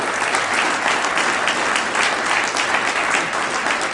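An audience applauding, with many hands clapping in a dense, steady patter that begins to thin out near the end.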